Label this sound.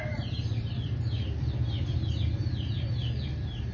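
rooster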